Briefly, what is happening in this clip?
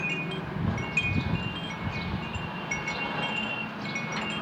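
Wind chimes tinkling continuously in short, high, irregular tones, with a few soft low thumps.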